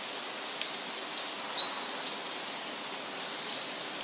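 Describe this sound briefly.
Outdoor garden ambience: birds chirping in short high calls over a steady background hiss.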